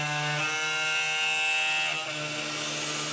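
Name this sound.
CNC mill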